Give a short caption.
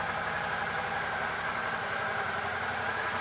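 Suzuki V-Strom 650's 645 cc V-twin: a click and a short quiet whir as the ignition comes on.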